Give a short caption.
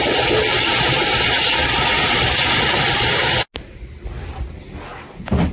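Water rushing in a bathroom.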